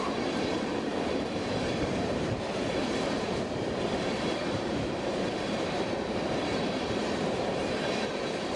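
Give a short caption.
Freight train of oil tank cars rolling past close by: a loud, steady noise of steel wheels on the rails, with the clickety-clack of the wheels over the rail joints.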